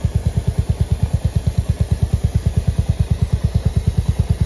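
Royal Enfield Hunter 350's single-cylinder engine idling in first gear on the main stand, turning the rear wheel and chain, with a steady rapid exhaust beat. A faint high hiss of chain-lube spray runs along with it and stops near the end.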